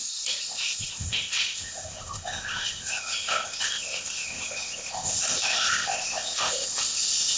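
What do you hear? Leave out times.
A puda frying in ghee on a nonstick tawa with a faint sizzle, broken by several sharp clicks and scrapes of a metal spatula against the pan as the pancake is turned.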